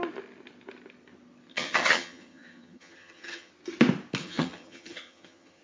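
Handling noise from hot-glue crafting: a plastic flower pot, jute rope and a hot glue gun rubbing and knocking against a stone countertop. A few short, irregular scrapes and knocks, the loudest about two and four seconds in.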